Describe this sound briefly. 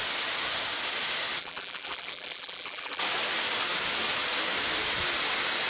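Steam locomotive letting off steam with a loud, steady hiss.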